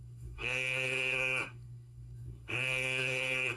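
Hadineeon automatic foaming soap dispenser's pump motor, set to high, running twice in steady buzzes of about a second each. It is trying to draw up thick regular hand soap that it cannot suction, so it runs without dispensing foam.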